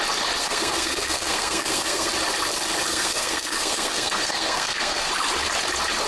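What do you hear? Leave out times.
Water from a garden hose spraying and splashing onto soil and seedlings.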